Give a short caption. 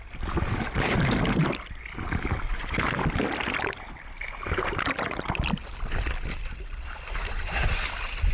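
Water splashing and churning right at the microphone as the camera dips in and out of the water, in irregular surges with sharp splashes.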